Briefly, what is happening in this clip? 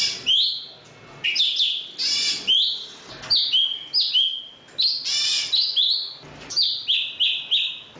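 Golden-fronted leafbird singing to call its flock.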